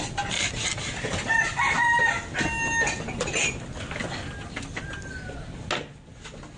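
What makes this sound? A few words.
rooster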